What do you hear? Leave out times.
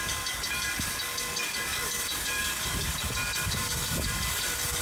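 Frisco 1630, a 2-10-0 steam locomotive, working under its own power with its cylinder cocks open, steam hissing loudly and the exhaust chuffing. A repeated ringing tone sounds over it throughout.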